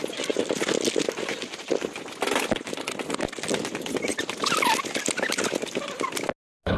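Footsteps and the rustle and clicks of a handheld camera being carried while walking, with a few sharper taps. The sound cuts out abruptly for a moment near the end.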